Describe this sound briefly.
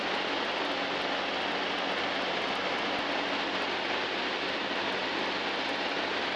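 Cabin noise of a Zenith STOL CH 750 light aircraft in level cruise: the engine, propeller and airflow make a steady, even rush with a faint low hum underneath.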